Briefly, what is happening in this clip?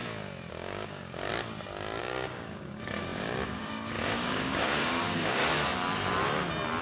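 Small mini bike engines being revved.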